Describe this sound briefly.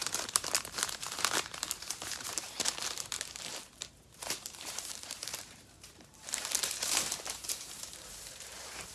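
Plastic gift-wrap film crinkling as it is handled and folded.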